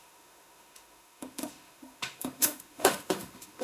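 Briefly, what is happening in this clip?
Plastic K'nex rods and connectors clicking and snapping together as they are assembled. A few scattered clicks come first.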